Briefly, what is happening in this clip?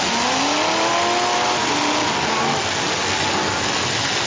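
Several demolition derby car engines running and revving together in a constant loud din, their pitch rising and falling again and again.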